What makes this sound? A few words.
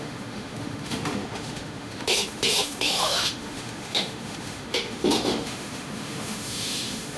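wok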